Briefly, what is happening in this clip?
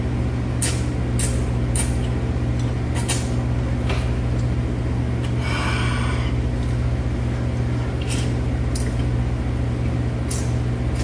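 A person eating cold wheat noodles in icy broth from a steel bowl: metal chopsticks click against the bowl again and again.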